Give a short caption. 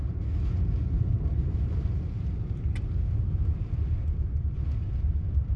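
Steady low rumble of a car driving on a wet street, heard from inside the cabin: engine and road noise.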